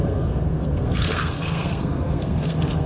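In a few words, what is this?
wind noise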